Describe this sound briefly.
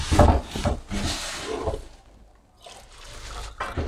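Metal teaspoon scraping miso paste out of a glass jar and stirring it in a ceramic cup, with irregular scrapes, clinks and knocks of the jar and cup handled on a wooden counter.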